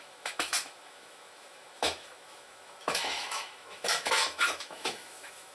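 Hard objects being handled as a spotlight is set up and plugged in. There are a few separate clicks and knocks, a short rustle, then a burst of clattering about three and a half seconds in, which is the loudest part.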